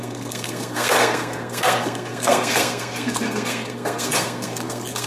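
About five sharp knocks at irregular intervals, over a steady low hum.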